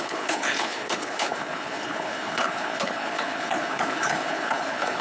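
Repeated hammering blows, a hatchet used as a hammer on a bent part of an off-road car, about three strikes half a second in two runs with a short pause between them.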